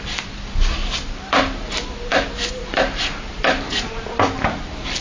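Spreader working body filler into holes in a fiberglass bumper: a series of short, sharp taps and scrapes, roughly one every three-quarters of a second.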